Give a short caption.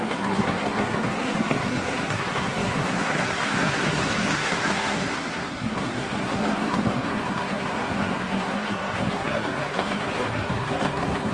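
Model trains running on a model railway layout: a steady noise of the locomotives' small electric motors and wheels rolling along the track.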